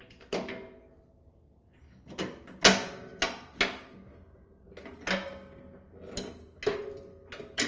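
Metal battery cradle strap on a lawn tractor clanking against the sheet-metal frame as it is worked loose and pulled out: a string of irregular sharp knocks, several with a brief metallic ring.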